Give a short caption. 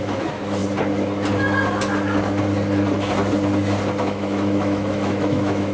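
Hoover AC158 Classica 1000 front-loading washing machine turning its drum at tumble speed.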